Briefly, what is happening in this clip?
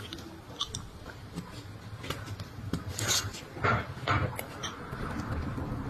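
Pedicure blade paring and scraping a thickened toenail: scattered small clicks and scrapes.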